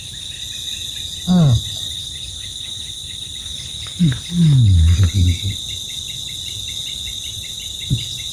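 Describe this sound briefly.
Steady high-pitched chorus of night insects such as crickets, several layered tones droning on without a break.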